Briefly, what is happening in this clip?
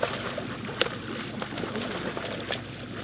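Outdoor waterside ambience: a steady low hum with water noise.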